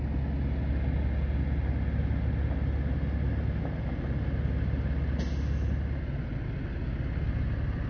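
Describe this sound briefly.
A 2015 Ram 3500HD's 6.4-litre gasoline V8 idling steadily.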